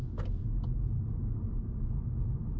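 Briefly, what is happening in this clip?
Cabin sound of a Volkswagen Golf 8 with a 1.5 TSI four-cylinder petrol engine driving in city traffic.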